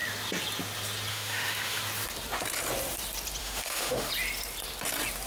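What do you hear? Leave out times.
Metal clatter and scraping of a poker raking embers in a clay oven against a metal tray, and a metal pan set down on the ash, in a run of short knocks and clinks. Birds chirp now and then.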